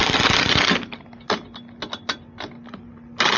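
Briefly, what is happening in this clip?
Three bursts of rapid mechanical rattling.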